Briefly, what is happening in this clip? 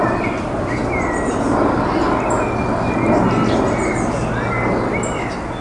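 Garden ambience: short, scattered chirps and calls from small birds over a steady low background rumble.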